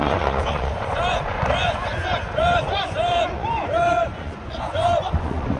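Players' voices shouting short calls across a soccer pitch, a run of about ten brief raised calls between about one and five seconds in, over a low rumble of wind on the microphone.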